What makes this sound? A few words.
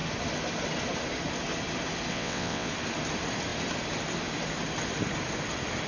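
freight train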